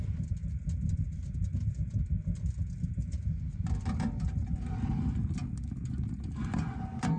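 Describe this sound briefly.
Wood fire burning in a newly lit wood stove, a low rumble with crackles and a few sharp metal clanks.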